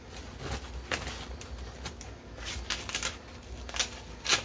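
A nylon pouch being handled as gear is pushed into it and its flap pulled over: irregular rustling with scattered sharp clicks and taps, the loudest near the end.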